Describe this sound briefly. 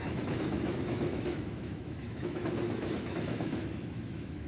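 Freight train of loaded flatcars rolling past close by, wheels clattering on the rails.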